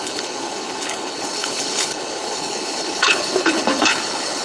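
Pot lid set down on a simmering hotpot, four quick clinks over about a second, near the end. Beneath them is a faint steady hiss from the camp stove burner and the simmering pot.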